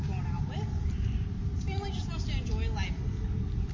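A person talking over a steady low rumble.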